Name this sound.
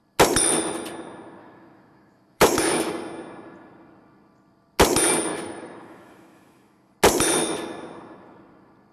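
gunshot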